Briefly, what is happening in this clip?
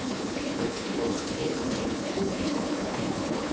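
Kitchen tap running into a sink, a steady rush of water splashing, with vegetables being rinsed under it.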